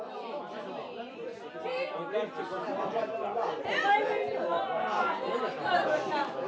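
Several people talking over one another: overlapping chatter from spectators, getting louder in the middle and cut off abruptly about six and a half seconds in.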